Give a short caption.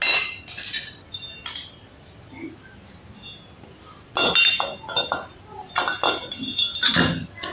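Sharp metallic clinks of steel hardware: dynabolt bolts, nuts and a thin steel plate being handled and fitted onto anchors in a wall.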